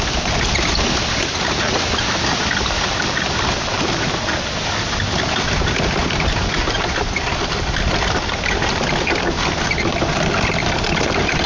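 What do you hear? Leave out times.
Engine of a small quad bike running while being ridden, mixed with heavy wind rumble on the phone's microphone.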